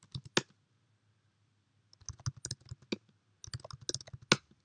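Keystrokes on a computer keyboard as a new password is typed and then confirmed: a single key tap about half a second in, then two quick runs of taps around two and four seconds in, the last tap the loudest.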